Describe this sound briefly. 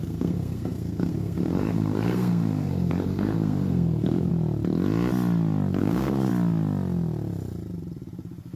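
Bajaj Pulsar NS125's single-cylinder engine revved repeatedly through an Akrapovic-branded end can on a straight-through pipe that replaces the stock silencer, its pitch climbing and falling with each blip.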